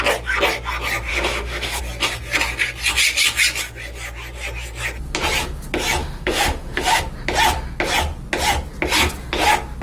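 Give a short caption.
Hand file scraping across steel in quick strokes.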